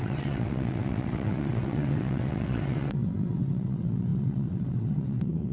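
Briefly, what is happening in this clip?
Airliner cabin noise in flight: a loud, steady low rumble of engines and airflow.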